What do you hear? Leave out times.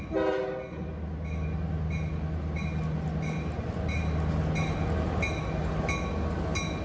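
Norfolk Southern freight train passing close by: its diesel locomotives drone while a bell rings steadily.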